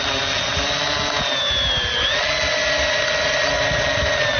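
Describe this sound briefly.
Twin electric motors and propellers of a Flightline P-38 RC warbird whining as it taxis on grass.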